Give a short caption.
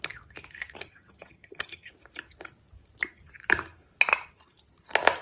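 A person biting and chewing pieces of a broken terracotta clay pot: many sharp, brittle crunches.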